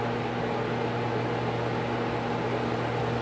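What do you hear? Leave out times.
A steady mechanical hum with an even hiss, a few low tones held constant throughout.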